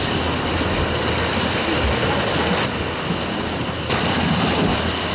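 Sea surf washing against a rocky shore, a steady rushing noise.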